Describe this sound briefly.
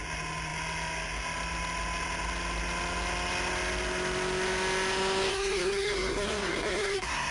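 Skip Barber formula race car's engine heard from on board at high revs, its pitch climbing slowly under power.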